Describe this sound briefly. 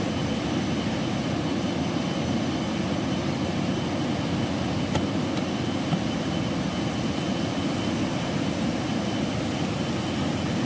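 Swollen river rushing: a loud, steady roar of fast water that does not change.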